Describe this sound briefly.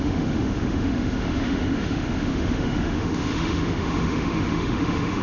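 Steady, loud blizzard wind noise with a constant low drone, likely from vehicle engines such as plow trucks.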